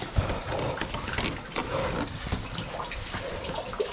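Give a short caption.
Water splashing irregularly, with scattered clicks and knocks.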